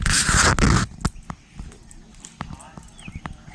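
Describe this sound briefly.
A dog nosing and chewing in dry pine needles and dirt: scattered crackles and rustles.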